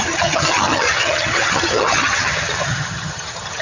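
Small waves lapping on a pebble shore: a steady wash of water with scattered soft splashes and low rumbles, gradually easing off.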